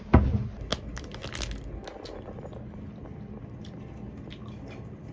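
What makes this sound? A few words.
ice-cream wrapper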